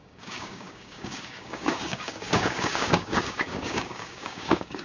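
Fabric rustling with scattered knocks and thumps as a tennis shoe is taken out of a racket bag, starting about half a second in, with the sharpest knock near the end.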